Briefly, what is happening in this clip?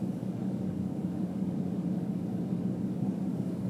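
Steady low rumble of a car being driven.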